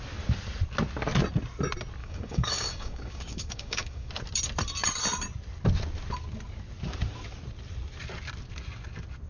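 Metal clinking and knocking of wrenches and a steel bracket being handled against a car's underside: a busy run of sharp clinks over the first six seconds, loudest about five seconds in, then only faint handling.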